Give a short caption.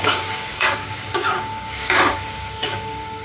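Steel ladle stirring and scraping through watery pea-and-masala gravy in a steel kadai.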